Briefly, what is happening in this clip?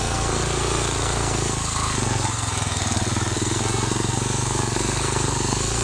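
Motorcycle engine running at low revs while the bike is ridden slowly down a steep, rocky track, with a few brief rises and falls in engine speed.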